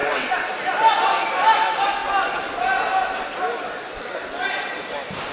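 Voices calling out across a gym, some held for about a second, with a few soft low thuds in the second half.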